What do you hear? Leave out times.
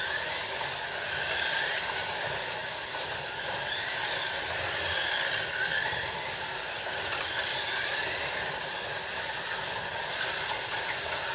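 Scalextric slot cars lapping the track, their small electric motors whining in a pitch that rises and falls as they speed up and slow for the corners, over a steady hiss.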